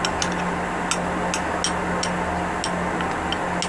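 A spoon clicking against the sides of a small clear cup as a dry mix of flour, baking soda and salt is stirred. The clicks are sharp and irregular, about two or three a second.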